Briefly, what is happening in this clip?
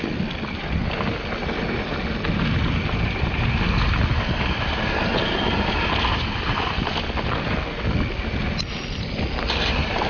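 Mountain bike riding down a dirt trail: wind buffeting the bike-mounted camera's microphone over a steady rush of tyre noise, with frequent small rattles and knocks from the bike on rough ground.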